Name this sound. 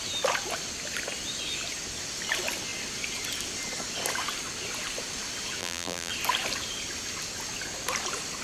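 water lapping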